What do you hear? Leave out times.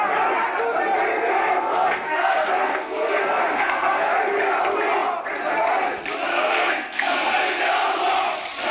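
Large crowd of protesters shouting and chanting slogans together, loud and continuous.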